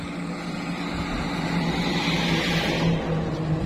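Road vehicle noise: an engine runs with a steady low hum, while a passing vehicle's noise swells to a peak and drops away about three seconds in.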